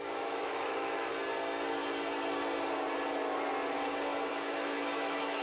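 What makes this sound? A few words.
train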